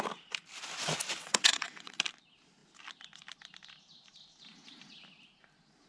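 Snap-on lid of a plastic bait tub being pried off, a quick run of sharp plastic clicks and crackles over the first two seconds or so. Then fainter scratching and rustling as fingers dig through the soil inside the tub.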